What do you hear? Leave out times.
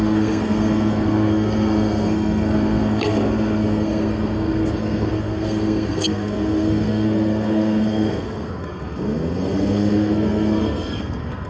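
Motor vehicle engines running nearby, a steady engine tone that sweeps up in pitch several times in short rises, as cars pull away and pick up speed.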